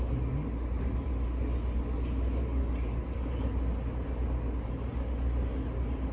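Steady low rumble of vehicles, even in level throughout.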